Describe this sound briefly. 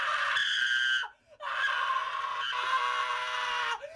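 A young man screaming after being startled: a string of about seven long, high-pitched screams, each broken off by a short pause for breath.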